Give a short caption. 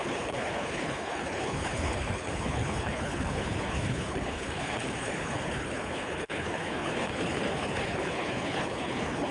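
Ocean surf breaking and washing up the beach in a steady rush.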